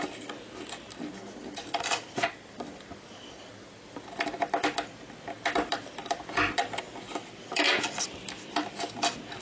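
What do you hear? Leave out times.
Irregular light clicks and taps as a small screwdriver pushes small 3D-printed plastic parts into a plastic hexagon frame and the parts knock together.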